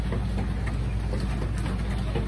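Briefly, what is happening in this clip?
Steady low hum of running machinery, like an idling engine, with faint scattered clicks and clatter over it.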